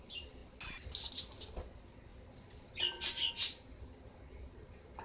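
A pet bird calling: a sharp, loud whistled call about half a second in, then a quick burst of high squawks and chirps around two and a half to three and a half seconds in.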